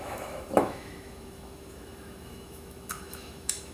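Simple syrup poured briefly into a cocktail shaker, ending in a sharp clink just under a second in; two faint clicks follow near the end.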